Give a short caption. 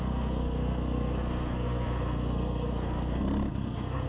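Yamaha Raptor 700R quad's single-cylinder four-stroke engine, breathing through a full CT Racing aftermarket exhaust and FCI intake, running under way as the quad is ridden.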